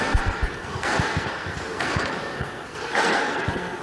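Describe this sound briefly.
A squash ball thudding off the court walls and floor as the players knock up.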